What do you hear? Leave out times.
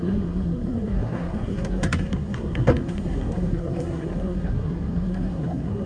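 Boat motor running at a steady low hum, with a few short knocks and clicks.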